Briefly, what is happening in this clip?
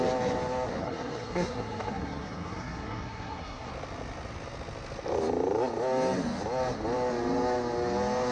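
KTM SX50's single-cylinder two-stroke engine revving on and off the throttle under riding load.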